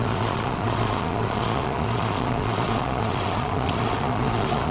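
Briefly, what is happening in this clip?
Air-conditioning condenser unit running with a steady low hum.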